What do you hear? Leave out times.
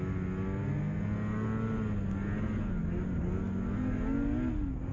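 Snowmobile's 800cc two-stroke engine running under throttle on a trail, its revs rising and falling again and again. The throttle is briefly let off a few times, the engine note dropping before it picks up again.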